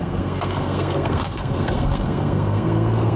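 Car engine and road noise heard from inside the cabin as the vehicle pulls away from an intersection and speeds up, the hum growing steadily louder, with a few faint clicks about a second or two in.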